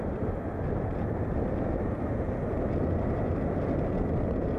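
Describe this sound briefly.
Wind rushing over an action camera on a Honda CB500X motorcycle riding downhill, with the parallel-twin engine running steadily underneath.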